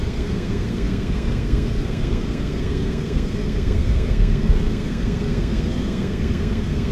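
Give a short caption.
Electric fan running: a steady hum with an even airy hiss.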